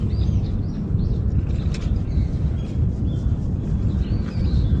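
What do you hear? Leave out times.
Small birds chirping over and over in the background above a steady low rumble, with a few faint rustles or ticks.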